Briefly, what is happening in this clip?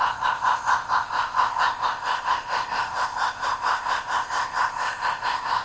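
Sound system of an MTH HO scale DM&IR 2-8-8-4 Yellowstone steam locomotive model playing fast, steady steam chuffing through its small onboard speaker.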